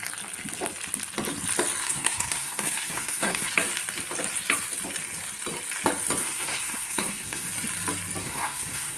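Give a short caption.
Chopped onion, green chillies, garlic and cumin sizzling steadily in hot oil in a steel kadai, while a spatula stirs them with frequent short scrapes and taps against the pan.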